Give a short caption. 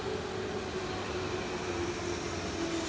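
Green JR West 201-series electric train running along the platform: rail noise with a motor whine that rises in pitch as it grows loud.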